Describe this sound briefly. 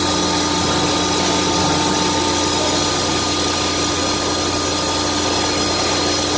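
CNC router running steadily.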